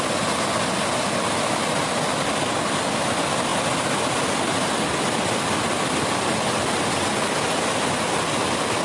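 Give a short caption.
Water pouring over a reservoir's concrete spillway and rushing down the channel below it, a loud, steady, unbroken rush of noise.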